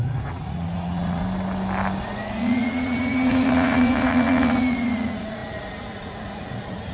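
Brushless-motor pet blower switching on and running, a motor hum and high whine over the rush of air. It steps up in speed to its loudest around the middle, then drops back to a lower speed.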